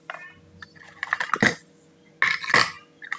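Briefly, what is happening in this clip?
Hard plastic boxes holding metal parts clicking and knocking as they are handled and set down.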